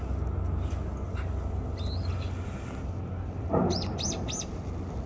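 Small songbird chirping: one short high call, then a quick run of three falling chirps about three and a half seconds in, over a steady low rumble. A brief muffled bump just before the three chirps is the loudest moment.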